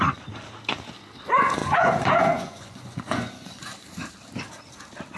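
Dingoes at play: a short run of high-pitched yelping calls about one and a half seconds in, amid light scuffling footfalls and knocks.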